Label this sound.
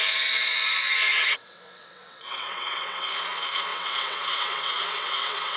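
bench grinder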